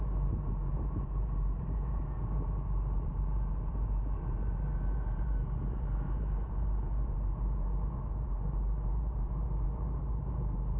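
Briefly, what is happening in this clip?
Steady engine and road noise of a motorbike riding through light city traffic, a continuous low rumble with other motorbikes and cars around.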